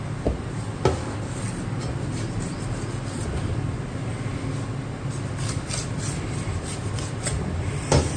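Knife blade scoring rolled dhokli dough, in short scraping strokes against the plate underneath, with a few sharp taps. A steady low hum runs underneath.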